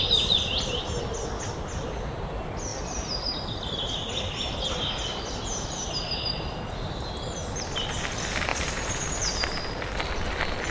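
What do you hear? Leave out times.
Several songbirds singing in woodland: short, high, repeated phrases and trills, one after another.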